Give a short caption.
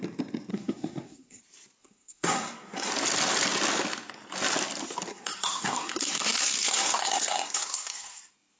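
Small plastic toys handled and clattering against a hard tile floor. A quick run of clicks comes first.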